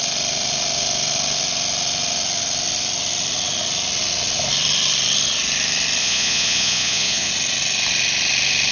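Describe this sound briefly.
Homemade mini radial air engine built of clear plastic.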